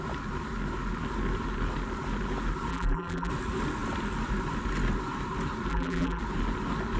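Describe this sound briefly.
Steady wind noise and tyre hum from a road bike riding at about 40 km/h, with the wind buffeting the bike camera's microphone in a constant rumble.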